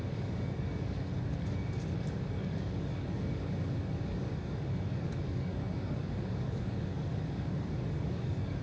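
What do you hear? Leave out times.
Steady in-flight cabin drone of an Embraer E190, heard inside the cabin by the window over the wing: the rumble of its General Electric CF34-10E turbofans and the airflow, with a faint steady high whine above it.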